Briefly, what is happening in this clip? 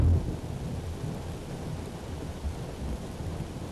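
Distant aerial firework shells bursting.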